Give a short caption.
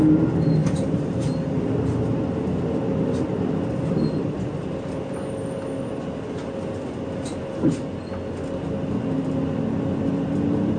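Bus engines and street traffic.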